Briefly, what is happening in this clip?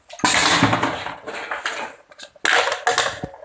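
Pneumatic jaws of a benchtop semi-automatic laminate-tube sealer working. Sharp clacks and short bursts of compressed-air hiss come several times with quiet gaps between them.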